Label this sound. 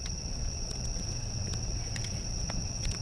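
crickets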